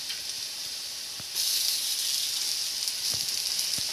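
Oil sizzling steadily around besan-and-coriander fritters shallow-frying in a non-stick pan until crisp. The sizzle grows louder about one and a half seconds in, with a few light clicks of a spoon and fork touching the pan.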